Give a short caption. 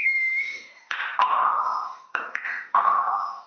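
Congo African grey parrot whistling and calling.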